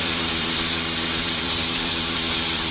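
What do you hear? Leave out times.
Michelin MPX 14E 1400 W electric pressure washer.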